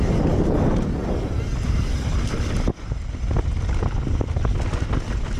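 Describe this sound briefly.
Wind buffeting the microphone over a steady low rumble, with frequent knocks and rattles, as of riding fast down a rough run.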